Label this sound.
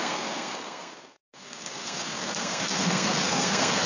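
rain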